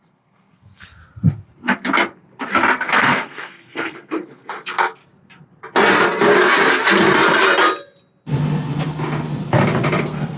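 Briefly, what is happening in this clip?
Clicks, knocks and clatter of gear being handled while a two-burner camp stove is set up on a folding table and groceries are unpacked from a paper bag.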